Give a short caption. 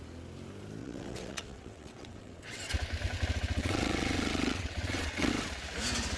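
Dirt bike engines running at low speed on a rocky trail, their note rising and falling as the throttle is worked.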